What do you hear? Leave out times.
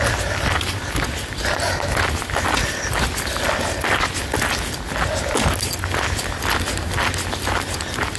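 Footsteps on a gravel path at a walking pace, a stream of short irregular crunches.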